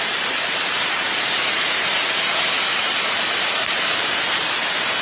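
Steady rush of a swollen, flooding river, its fast water churning around rocks and wading elephants. One sharp click about four seconds in.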